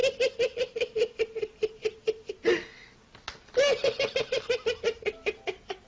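A person laughing hard and high-pitched, a rapid run of ha-ha-ha pulses about five or six a second, in two long bouts with a breath in between about two and a half seconds in.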